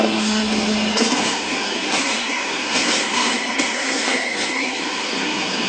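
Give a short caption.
Electric centrifugal juicer running loudly while coriander and carrots are fed down its chute. Its whine keeps dropping in pitch and recovering as the motor takes the load of each piece.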